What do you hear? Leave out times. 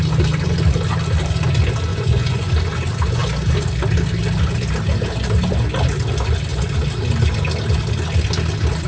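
Steady rushing noise like running water, with faint scattered clicks and scrapes from a fish being cleaned and cut on a chopping board.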